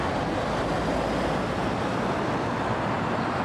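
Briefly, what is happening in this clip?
Heavy articulated lorries' diesel engines and tyres passing close by, mixed with car traffic.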